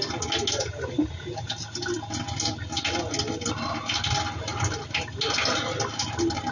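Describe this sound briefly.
Dishes being washed by hand at a kitchen sink: water running and splashing, with frequent short clinks of dishes and utensils.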